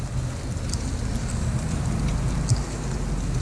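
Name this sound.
wind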